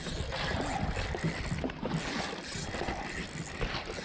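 Wind and sea noise on a small fishing boat, with scattered clicks and knocks from a spinning reel being handled and cranked as a hooked fish is brought in.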